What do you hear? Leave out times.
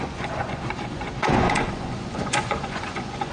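Scattered clicks and clanks of hand tools and metal parts being handled.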